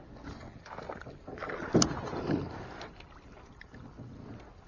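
Knocks, creaks and handling noise in a small flat-bottomed fishing boat on the water, with a sharp click about two seconds in.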